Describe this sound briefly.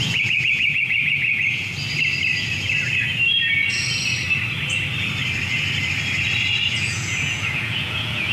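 Small songbirds singing.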